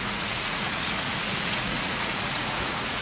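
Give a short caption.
Wet snow falling heavily, a steady even hiss like light rain.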